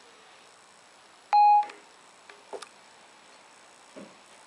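A single short beep from an iPhone 4's Siri dictation, about one and a half seconds in: the tone marking that it has stopped listening, before the spoken words come up as text. A few faint clicks follow.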